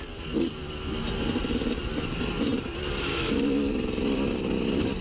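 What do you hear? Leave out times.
Dirt bike engine ridden hard, its revs climbing and dropping again and again as the throttle opens and closes, with rattles from the rough ground.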